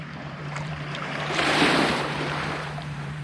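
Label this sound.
water lapping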